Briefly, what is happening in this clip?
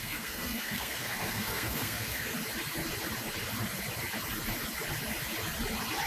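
Steady rushing background noise, like running water or a hiss, with no distinct events in it.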